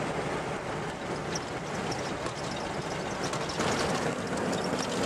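Four-wheel drive heard from inside the cab while driving a corrugated sandy track: a steady engine and tyre rumble with constant fine rattling from the bumpy surface. About four seconds in, the noise grows louder and hissier.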